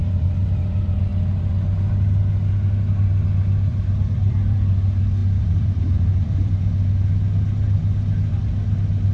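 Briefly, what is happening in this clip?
Car engine running steadily.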